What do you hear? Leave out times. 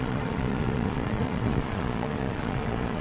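Mitsubishi Galant VR-4 engine running under load, with tyres scrabbling on loose dirt as the all-wheel-drive car spins tight circles (dirt donuts), heard from inside the cabin as a loud, steady din.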